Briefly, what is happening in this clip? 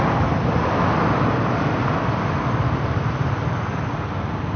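Steady outdoor road-traffic noise.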